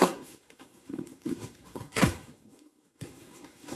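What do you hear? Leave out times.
Packaging rustling and crinkling as products are dug out of a cardboard delivery box, with several louder crackles and knocks as items are pulled out.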